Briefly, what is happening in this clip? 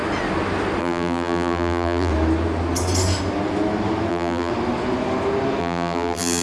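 DSB S-train electric multiple unit pulling out and accelerating, its traction motors giving a whine that keeps rising in pitch.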